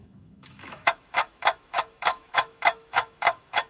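A clock ticking fast and evenly, about three ticks a second, starting about a second in. It is a time-passing effect marking the cookies' baking time.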